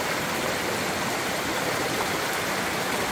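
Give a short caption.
Steady rush of running water, with a few faint clicks and taps scattered through it.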